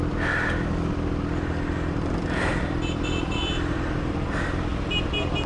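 Kawasaki ZX6R's inline-four running at a steady engine speed through an Austin Racing GP1R aftermarket exhaust, neither revving nor dropping. A rapid run of short high beeps comes in about halfway through and again near the end.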